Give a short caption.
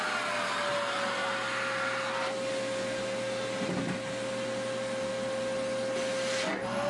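SHARP EC-KP7F-A vacuum cleaner running at full suction, its motor tone rising and falling in pitch several times as a skirt is sucked onto the nozzle and pulled off it. A few short knocks and fabric rustles come through over the motor.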